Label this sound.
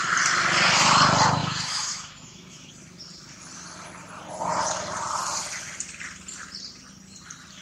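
engine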